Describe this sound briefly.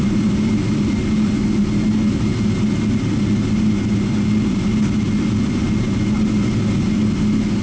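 Cabin noise of a Boeing 777-300ER taxiing, heard from inside the passenger cabin: the GE90 turbofan engines at low taxi thrust give a steady, even low drone, with a faint thin high tone held above it.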